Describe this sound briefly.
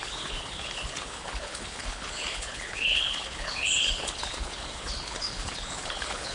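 Forest birds chirping and calling.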